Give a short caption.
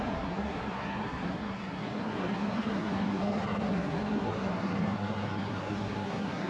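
Outdoor ambience on a highway bridge: steady wind noise and road traffic from cars crossing the bridge.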